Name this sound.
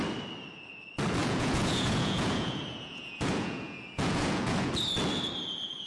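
firecrackers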